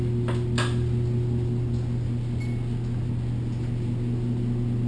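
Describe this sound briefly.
A steady low hum.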